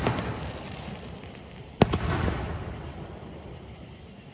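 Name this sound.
fireworks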